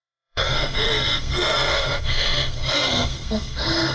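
A woman gasping in quick, heavy breaths, one roughly every half second, starting about half a second in after a brief silence, over a faint steady low hum.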